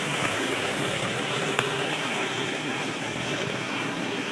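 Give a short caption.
A boat's engine running steadily at low revs, a constant low hum.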